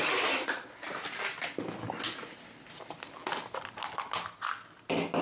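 Small hard plastic toy pieces and a plastic toilet-shaped blind-pack capsule being handled on a table: a rustling scrape at the start, then a string of sharp plastic clicks and taps as the capsule's snap-on lid is worked open.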